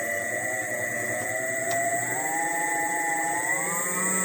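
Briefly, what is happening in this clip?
ME1616 electric drive motor on a Sevcon Gen4 controller spinning up in gear.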